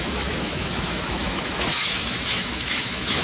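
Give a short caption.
Istobal M'NEX 22 rollover car wash's spinning brushes scrubbing a car amid water spray: a loud, steady rushing wash.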